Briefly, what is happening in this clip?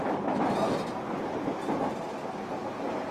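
Interior running sound of a JR Kyushu 305 series electric train, heard inside motor car MoHa 305-102: a steady rumble from wheels and rails.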